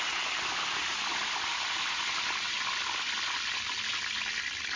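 Fresh curry leaves, mustard seeds and cumin sizzling in hot oil in an iron kadhai: a loud, steady sizzle as the tempering fries, with a few crackles near the end.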